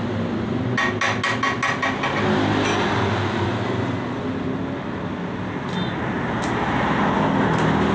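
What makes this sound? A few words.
hammer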